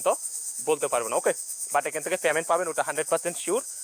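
A man talking, over a constant high-pitched hiss with a fast, even pulse to it.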